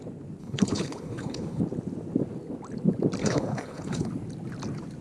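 Water sloshing and splashing against the side of a fishing kayak as a trout is held in the water on a lip grip, with a few sharp knocks against the hull.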